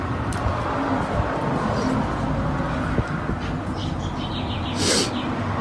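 A man tasting beer: a steady low background hum with one short, sharp breath out about five seconds in.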